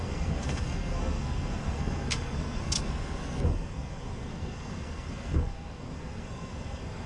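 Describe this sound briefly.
Low, steady rumble inside a Boeing 737-800 cockpit as the airliner rolls along the runway after landing.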